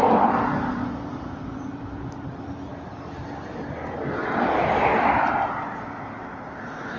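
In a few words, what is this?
car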